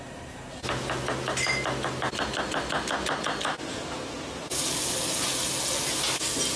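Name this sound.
cooking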